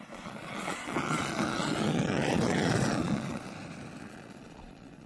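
Arrma Kraton 6S RC truck's brushless motor and tyres on dirt as it drives past at speed, swelling to its loudest about two and a half seconds in and then fading as it moves away.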